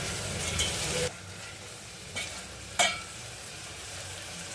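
A metal spoon stirring and scraping fried sardines in onion and tomato paste in an aluminium pot, over a sizzle from the pan. The stirring stops abruptly about half a second in, leaving a quieter steady sizzle with two light taps near the middle.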